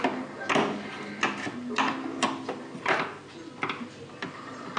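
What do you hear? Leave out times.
Screwdriver working at the plastic casing of a Krups espresso machine: a string of irregular sharp clicks and knocks.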